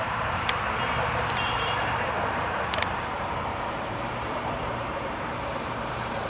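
Steady hum of distant city traffic from the roads below, with a few faint clicks.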